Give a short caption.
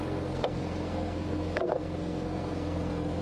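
Outboard motor running steadily, pushing the boat along under way.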